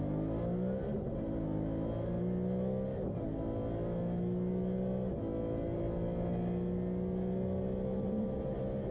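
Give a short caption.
BMW E36 M3's 3.0-litre straight-six at full throttle from a standing start, heard from inside the race car's cabin: the engine note climbs through each gear and drops back at several quick upshifts.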